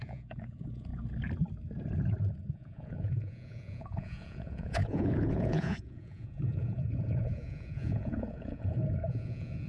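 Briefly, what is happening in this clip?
Underwater sound.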